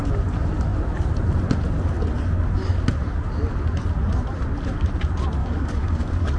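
Outdoor park ambience: indistinct chatter of passers-by and some bird calls over a steady low rumble, with scattered light clicks.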